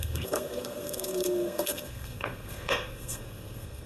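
Scissors snipping a thin plastic placemat cut-out: about four short, sharp snips roughly half a second apart, between one and three seconds in.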